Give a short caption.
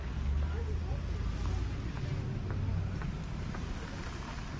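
Wind buffeting the microphone as a loud, uneven low rumble while walking on a snowy sidewalk.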